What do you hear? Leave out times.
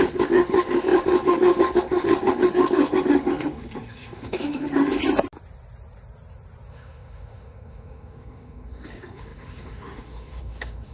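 Wooden lassi churner (madhani) spun between the palms in a steel pot, knocking against the metal.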